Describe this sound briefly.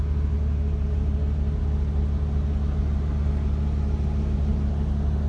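A loud, steady low motor hum.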